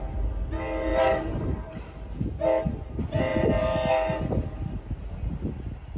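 Horn of the approaching NJ Transit GP40-2 diesel locomotive, sounded in four blasts with the last one the longest. After the horn stops, the low rumble of the oncoming train continues underneath.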